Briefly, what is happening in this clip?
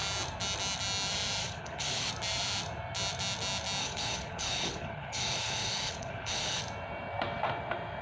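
A homemade electrofishing inverter under a 1500 W lamp load buzzes in about a dozen short, irregular on-off bursts as it fires.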